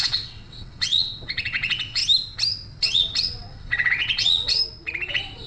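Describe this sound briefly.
Green leafbird (cucak ijo) singing loudly in repeated bursts of quick rising chattering notes. A few harsh, rough rasps break in, sparrow-like chatter in the style of a Eurasian tree sparrow that the bird has learned to mimic.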